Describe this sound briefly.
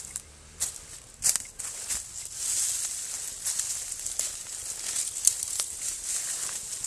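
Leaves and branches rustling and snapping against a helmet camera as it pushes through woodland undergrowth, with scattered sharp knocks.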